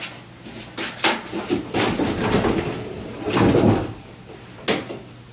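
A person shutting himself into a bedroom closet: a closet door sliding and knocking, with rustling and scattered clicks and bumps, and a single sharp click about four and a half seconds in.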